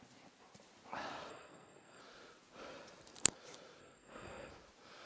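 A person breathing hard, several breaths close to the microphone, and one sharp gunshot crack about three and a half seconds in.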